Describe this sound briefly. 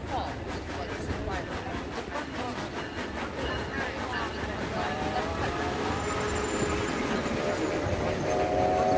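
Several overlapping train soundtracks: the steady rumble and wheel clatter of passing trains, with voices talking underneath.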